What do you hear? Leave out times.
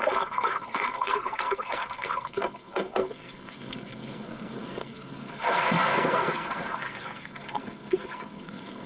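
Water splashing and sloshing in a plastic bucket as a hand stirs fertiliser into it, with dripping from the fingers.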